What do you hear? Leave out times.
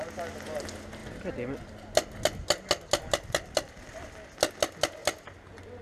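Paintball markers firing in quick strings.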